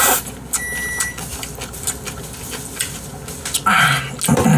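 A person eating Korean noodles: a loud slurp of broth or noodles at the start and another about four seconds in, with small clicks of chopsticks and bowl in between, then a short low hum just before the end.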